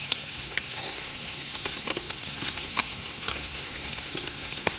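Bacon frying in a pan on a gas camping stove: a steady sizzling hiss with scattered small pops and crackles of spitting fat.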